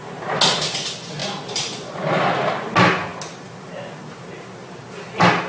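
A swivel office chair knocking, rattling and scraping as a small Chinese crested dog scrambles up onto the seat to reach the kitchen counter and climbs back down. There are a few sharp knocks, the loudest about two and a half seconds in and near the end, and a rustling scrape in between.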